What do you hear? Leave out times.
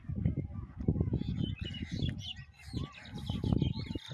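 Birds chirping over a low, uneven rumble of wind buffeting the microphone.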